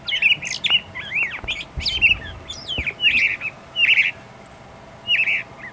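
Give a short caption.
Small birds chirping: many quick chirps and short falling calls in clusters, overlapping, with only brief pauses.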